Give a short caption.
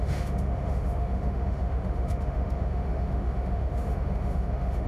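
Semi truck's diesel engine idling: a steady low hum heard inside the cab.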